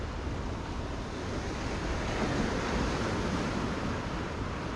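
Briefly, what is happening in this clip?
Surf washing and breaking against a rocky shoreline, a steady rush of waves with wind buffeting the microphone.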